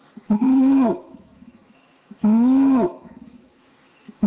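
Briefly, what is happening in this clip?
Orangutan calling.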